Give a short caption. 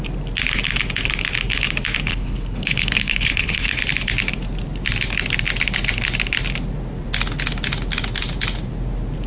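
Typing on a TKD Cycle 8 mechanical tenkeyless keyboard.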